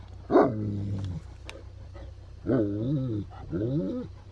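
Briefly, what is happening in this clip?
Great Pyrenees dogs vocalising excitedly inside a car. First come wavering whines and yowls.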